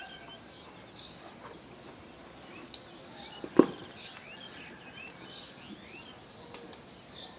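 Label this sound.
birds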